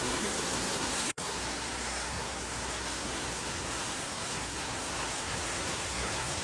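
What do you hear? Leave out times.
Steady, dense hiss of heavy rain and tyre spray from freeway traffic on wet pavement, with the low drone of passing semi trucks underneath. The sound breaks off for an instant several times.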